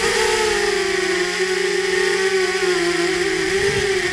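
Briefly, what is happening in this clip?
Electric motors and propellers of an RMRC Mudskipper 250 FPV quadcopter whining in flight, heard through the camera mounted on the drone. The pitch wavers up and down as the throttle changes.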